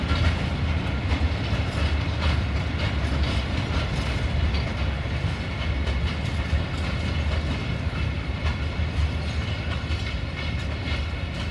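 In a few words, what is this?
freight train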